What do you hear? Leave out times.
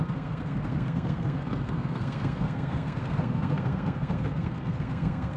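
Wooden roller coaster train running along its track, heard from the front seat on board: a steady, loud rumble of the wheels on the rails.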